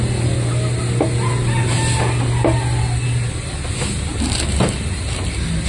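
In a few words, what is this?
machine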